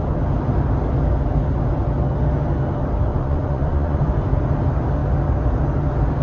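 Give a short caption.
Steady road noise inside a 2019 Subaru Crosstrek's cabin at highway speed, about 76 mph: an even, low rumble that doesn't change.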